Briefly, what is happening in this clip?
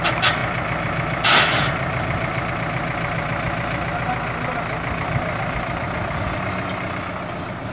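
Sonalika 110 HP tractor's diesel engine running steadily while it works a reversible mouldboard plough.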